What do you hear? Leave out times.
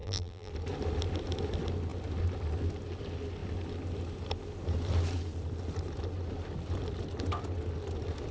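Steady wind rumble on an action camera's microphone while riding a mountain bike over dirt and gravel trails. Tyre and trail noise run underneath, with scattered short clicks and rattles from the bike.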